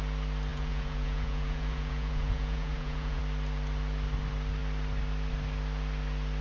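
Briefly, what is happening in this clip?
Steady electrical hum from the recording setup, made of several fixed low tones.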